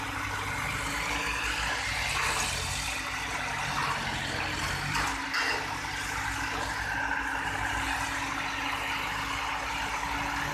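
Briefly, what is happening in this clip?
ACE mobile crane's diesel engine running steadily.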